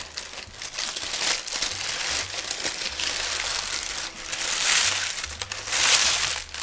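Honeycomb kraft paper wrapping and tissue paper crinkling and rustling as hands pull them apart, with louder swells in the second half.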